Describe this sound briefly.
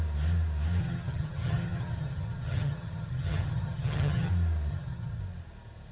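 Volvo XC90 B5's 2.0-litre four-cylinder engine heard at the exhaust: idling.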